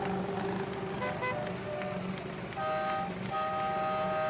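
Horns on miniature parade trucks tooting: a few short toots, then a longer chord-like blast held for about two seconds near the end, over the steady hum of small engines running.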